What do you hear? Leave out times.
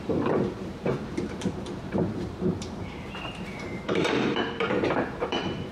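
Metal clinks and knocks of a pry bar and tools against a Kia Sportage's rear anti-roll bar and end links as the bar is levered up to free the links.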